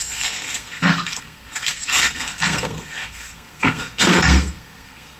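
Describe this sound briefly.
Paper and plastic packaging rustling while a boxed car audio capacitor is unpacked.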